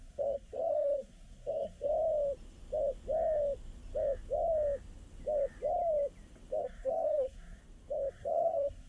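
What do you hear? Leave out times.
Spotted doves cooing.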